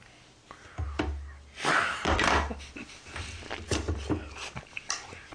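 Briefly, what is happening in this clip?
A man chewing a frozen strawberry with faint crunching clicks.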